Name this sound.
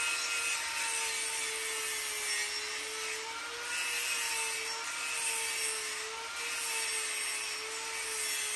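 angle grinder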